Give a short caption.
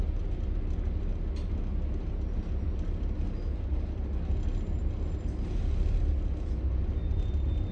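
Volvo B7TL double-decker bus's six-cylinder diesel engine running, heard from inside the passenger saloon as a steady deep rumble. Short hisses of air come a few times.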